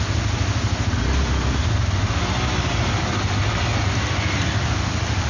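Motorcycle engines running at low revs as the bikes ride slowly through a shallow muddy stream crossing on a rocky trail, over a steady low rumble.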